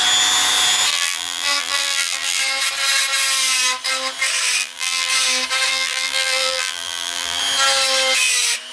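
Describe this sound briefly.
A power drill bores into a steel flange nut clamped in a vise.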